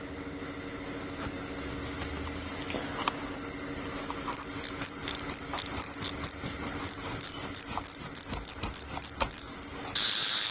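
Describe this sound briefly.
Vulcain Alarm wristwatch with an Adolf Schild AS 1930 alarm movement.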